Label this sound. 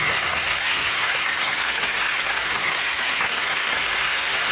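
applause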